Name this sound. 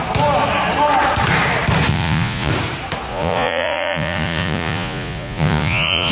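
volleyball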